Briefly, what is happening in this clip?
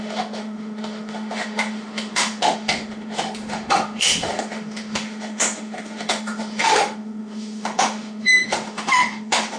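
Scissors cutting around a metal can: a long run of short, irregular metallic snips and clicks as the blades work through the thicker can wall. A steady low hum runs underneath.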